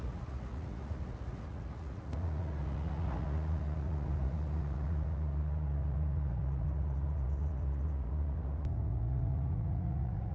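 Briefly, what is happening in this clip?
BMW M4 Convertible's twin-turbo straight-six engine running at a steady cruise, its note shifting to new pitches a few times.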